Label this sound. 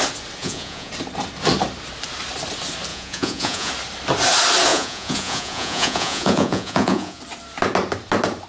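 tamping tool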